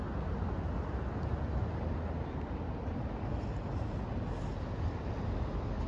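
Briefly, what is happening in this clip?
Steady city traffic noise from the park's surroundings: a constant wash of passing cars with a deep low rumble underneath.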